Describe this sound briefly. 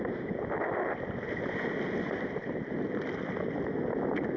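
Choppy sea water splashing and sloshing against a sea kayak's hull, with wind buffeting the microphone.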